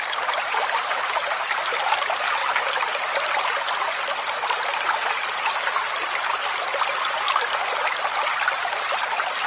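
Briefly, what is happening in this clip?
Shallow stream running over stones and pebbles, a steady trickling rush of water without pause.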